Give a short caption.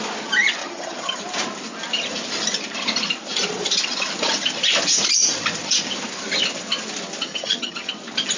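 Budgerigars flapping and fluttering their wings as they fly on and off a hand, with scattered sharp clicks and brief chirps.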